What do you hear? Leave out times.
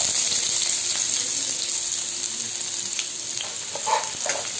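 Chopped onions dropped into hot oil, starting a sudden dense sizzle that eases off slowly.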